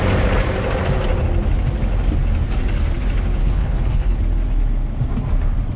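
Suzuki Vitara 4x4's engine running under load, pulling forward through mud, with a heavy low rumble and a sudden rush of noise at the start that dies away over a second or two.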